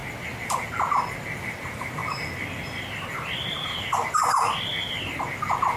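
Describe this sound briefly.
Recorded Australian bush ambience: birds calling.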